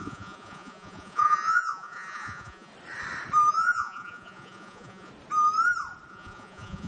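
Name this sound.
bird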